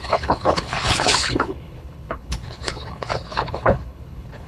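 Paper sheets rustling as pages are handled and lifted off a paper trimmer, with many light clicks and taps. The rustling dies down after about a second and a half, leaving scattered clicks and one sharper tap near the end.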